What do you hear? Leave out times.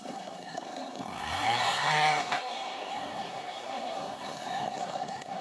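Two-stroke chainsaw revved up and back down several times.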